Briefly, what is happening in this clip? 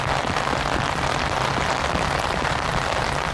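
Steady rain falling, with many individual drops striking a surface as sharp ticks and a faint low hum underneath.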